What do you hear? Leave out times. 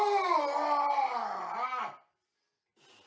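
A man's long, strained, howling yell as he heaves a barbell up, sounding like a dog howling.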